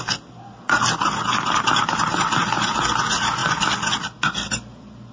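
A metal spoon stirs and scrapes around a ceramic bowl, mixing thick honey and mustard. It starts with a sharp clink about a second in, runs as a steady rapid scraping for about three seconds, and ends with another clink.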